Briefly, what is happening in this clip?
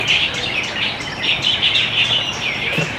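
Small birds chirping in woodland: many short, high calls overlapping continuously, faint overall.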